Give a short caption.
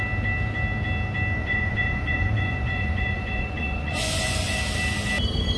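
Metra commuter train standing at the platform with its power running: a steady low rumble under a steady high-pitched whine.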